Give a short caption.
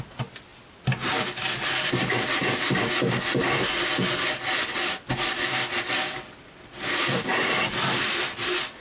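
A light bristle brush scrubbing quickly back and forth over fabric speaker grille cloth, working in liquid shoe polish. The strokes come in bouts.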